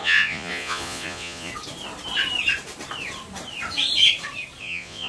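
Chickens calling in the background: a run of short, high, falling cheeps and clucks, about two a second. A sudden thump comes right at the end.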